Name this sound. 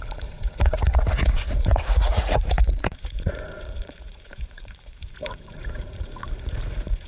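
water splashing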